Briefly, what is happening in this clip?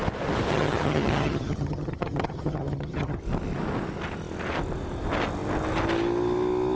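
YCF SP2 160 pit bike's single-cylinder engine running hard on the throttle, heard from on board over heavy wind rush on the microphone.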